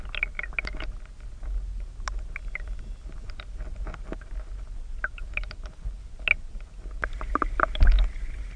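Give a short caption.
Creek water flowing, heard through an underwater camera's housing.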